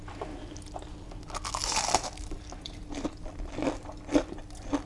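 Close-up crunching and chewing of oven-baked nuggets with a crisp panko-and-crushed-crisps coating. Scattered crisp crackles, densest about two seconds in.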